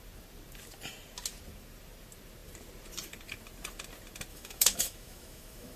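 Scattered light clicks and taps of small plastic make-up containers being handled, coming at irregular intervals, with a sharper double click about four and a half seconds in.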